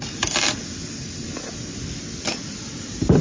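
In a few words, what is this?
piston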